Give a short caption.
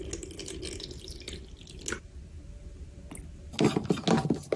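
Scattered clicks and light knocks of hands handling a small glass bottle and the white plastic parts of an aroma diffuser on a wooden desk.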